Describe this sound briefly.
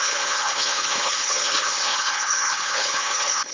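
XLaserlab X1 Pro 700 W fiber laser cleaning torch ablating rust from a steel hammer head: a steady hiss.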